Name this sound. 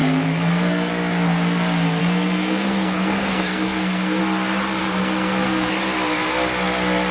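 truck engine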